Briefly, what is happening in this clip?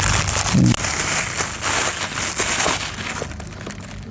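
Plastic bubble wrap crinkling and crackling as it is handled and pulled off a small tripod.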